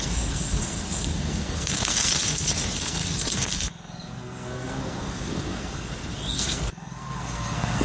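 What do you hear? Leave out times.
Rustling and short wing flaps of spotted dove fledglings in their nest.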